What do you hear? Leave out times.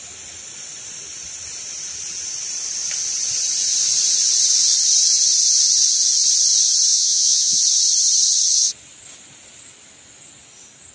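Cicadas singing.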